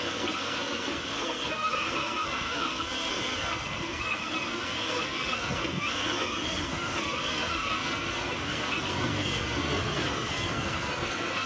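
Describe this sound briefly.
Backpack brush cutter fitted with a homemade rotary weeding head, its small engine running while the head is worked through weeds. The engine's pitch wavers up and down continuously.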